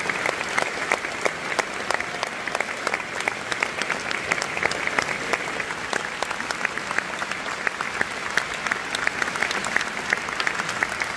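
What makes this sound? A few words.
applause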